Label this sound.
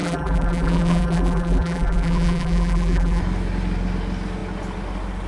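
vehicle engine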